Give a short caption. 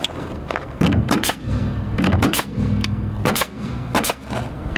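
A pneumatic coil siding nailer firing nails into rough-sawn wood fender boards: a series of sharp shots, about a dozen, spaced irregularly and some in quick pairs.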